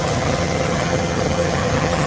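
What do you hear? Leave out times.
Bobcat T650 skid steer's Kubota V3307 3.3-litre four-cylinder turbo diesel running steadily, with a steady droning tone over the engine noise.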